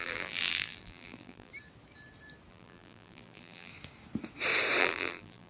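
A person exhaling hard twice, each breath about a second long, one near the start and one near the end, blowing out smoke close to the microphone.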